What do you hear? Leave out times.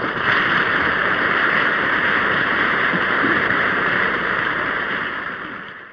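Studio audience applauding on an old television soundtrack: a few scattered claps.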